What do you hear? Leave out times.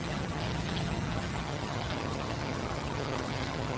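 Steady rain hissing, with repeated low rolls of thunder rumbling through it.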